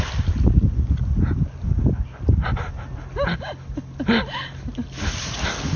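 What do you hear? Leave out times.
Wind rumbling on the microphone.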